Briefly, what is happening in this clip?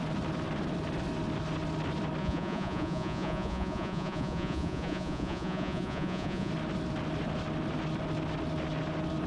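A vehicle engine running at a constant speed, a steady unchanging drone, over a rush of wind noise.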